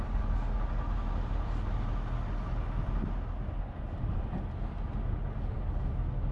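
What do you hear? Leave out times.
A vehicle engine running steadily with a low rumble.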